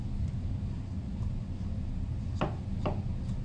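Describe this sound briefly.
Chef's knife cutting through a raw squash and knocking on the cutting board.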